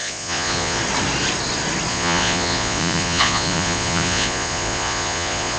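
Insects chirring steadily in a high, even tone, with a single sharp click about three and a half seconds in.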